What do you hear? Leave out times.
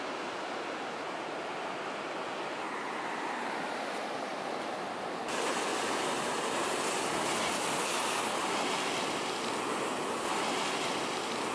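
Ocean surf breaking on a sandy and rocky shore.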